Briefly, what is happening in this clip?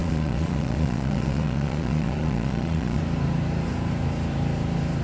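A steady, low mechanical hum at a constant pitch, unchanging throughout.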